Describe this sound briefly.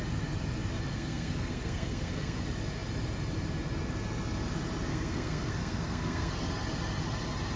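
Helicopter engine and rotor in flight, heard from inside the cabin: a steady, loud rumble with faint thin tones above it.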